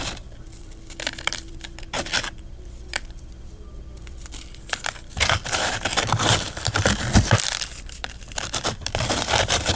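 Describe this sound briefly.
Dried baking soda crumbles crushed by hand in a plastic tub: very crunchy, crackling breaking in irregular bouts with short pauses between.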